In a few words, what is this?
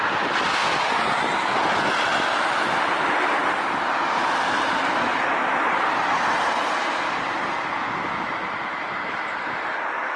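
road traffic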